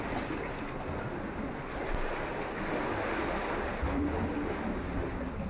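Small waves washing onto a sandy beach, a steady even surf noise, with a brief thump about one and a half seconds in.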